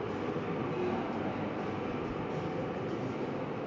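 Steady rumbling background noise of a large indoor hall, with no distinct events.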